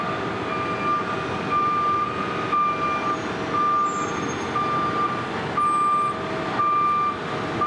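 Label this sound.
backup alarm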